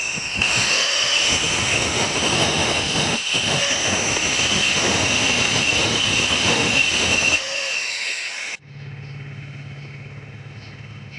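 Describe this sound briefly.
Handheld angle grinder with a diamond disc cutting ceramic floor tile.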